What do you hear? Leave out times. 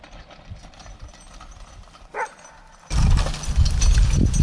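Harnessed horse walking while being ground-driven, her hooves giving soft thuds on grass and dirt.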